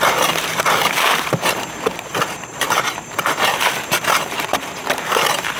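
A metal digging blade chopping into dry, crumbly soil in irregular strikes, roughly two a second, with loose earth scraping and falling between them: digging out a wild beetle burrow.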